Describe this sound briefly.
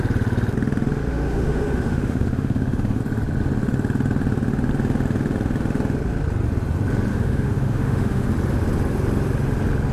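Motorcycle engine running while being ridden, heard from the rider's seat, its pitch rising and falling slightly with the throttle.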